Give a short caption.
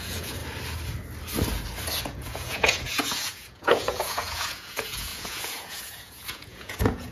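Hands handling a cardboard box, its paper insert and a screen protector sheet: uneven rustling, sliding and rubbing, with a few sharp taps and clicks.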